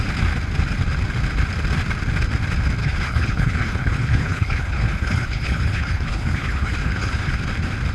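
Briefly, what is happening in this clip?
Honda NC700X motorcycle's parallel-twin engine running steadily at cruising speed, mixed with the steady rush of wind over the camera.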